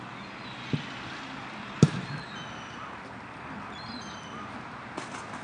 Courtenay Park, Newton Abbot, Devon, UK - World Listening Day 2014
Evening sounds in Courtenay Park, Newton Abbot Devon. Traffic, children playing, dogs running after balls, swifts, herring gulls, bees, voices ...